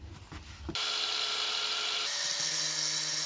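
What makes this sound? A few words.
angle grinder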